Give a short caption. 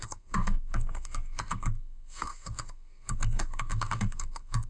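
Typing on a computer keyboard: a fast run of key clicks.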